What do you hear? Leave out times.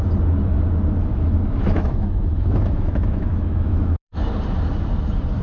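Intercity bus running on the road with a steady, loud low engine and road rumble.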